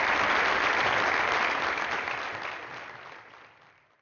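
Audience applauding, fading out steadily over the second half.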